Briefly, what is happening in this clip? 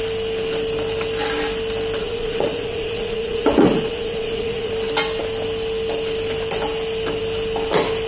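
A handful of faint clicks and taps as a metal spoon and fingers turn pakoras over on the air fryer baskets' grill trays.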